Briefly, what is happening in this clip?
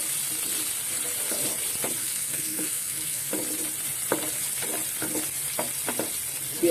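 Sliced onions sizzling in hot oil in a frying pan, a steady hiss from the moment they go in. A spatula stirring them scrapes and clicks against the pan now and then.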